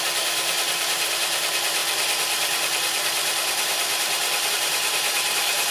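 Cordless drill running at high speed, a thin 2 mm bit drilling a pilot hole through a plastic skid plate into the wooden skateboard deck: a steady whine that starts suddenly. The bit seems to be barely cutting, which the driller wonders may be a low battery.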